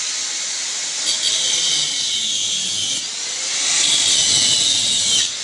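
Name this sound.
angle grinder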